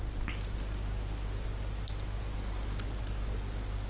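Computer keyboard keys clicking: a handful of scattered, irregular keystrokes as a line of code is typed, over a steady low hum.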